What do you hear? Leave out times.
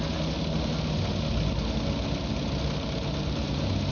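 Tractor-powered wheat thresher running steadily: the tractor engine and the thresher's spinning drum and belts.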